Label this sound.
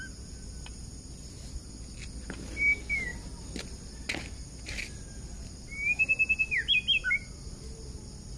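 songbird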